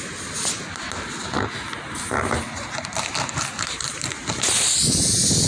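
Tire-plug-kit rasp twisted in and out of a puncture in a car tire's tread: rubber scraping with a few scattered clicks. About four and a half seconds in, a loud steady hiss starts.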